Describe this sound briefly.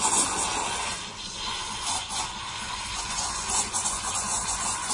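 Steam wand of a Tecnora Classico TCM 107m espresso machine frothing milk in a stainless steel pitcher. A few light clinks as the pitcher is set under the wand.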